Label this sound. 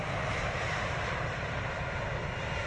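jet airliner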